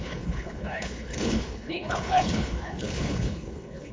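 Indistinct speech from the women handling the dogs, in short broken phrases.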